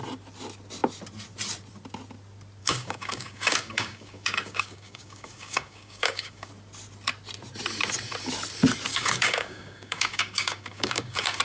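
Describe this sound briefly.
Irregular metallic clicks, taps and short scrapes of a bent 10mm spanner being worked and repositioned on the fuel rail bolts of a BMW M54 engine, loosening them a little at a time.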